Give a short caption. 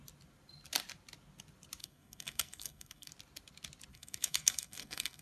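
Plastic mirror cube (3x3 mirror blocks puzzle) being turned by hand: rapid clicking and clacking as its layers snap round. The clicks come in irregular flurries with short pauses in between.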